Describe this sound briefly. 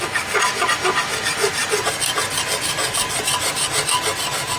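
Hand file rasping across the steel of a kanna (Japanese plane) blade clamped in a vise, in quick, rapid strokes.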